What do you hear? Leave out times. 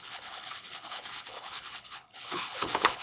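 Flour pouring from a paper bag into a bowl.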